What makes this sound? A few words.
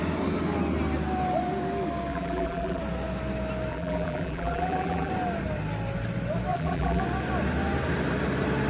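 SUV engine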